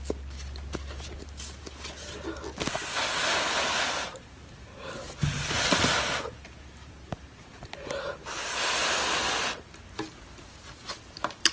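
Three long puffs of breath blown onto wet poured acrylic paint, each about a second of breathy hiss, pushing the paint outward into a bloom.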